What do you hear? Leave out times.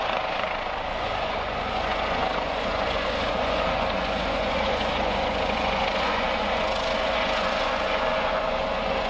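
Airbus H145 helicopter hovering low, its rotors and twin turbines running loudly and steadily while it fills an underslung firefighting water bucket.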